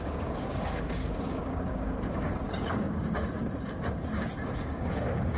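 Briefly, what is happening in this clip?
Crawler bulldozer pushing rock with its blade: a heavy diesel engine running under load, with steel tracks clattering and rock scraping and knocking throughout.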